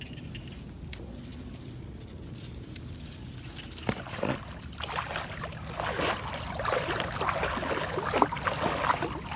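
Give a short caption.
Shallow floodwater splashing and trickling, with wet grass rustling as hands search through a grass clump.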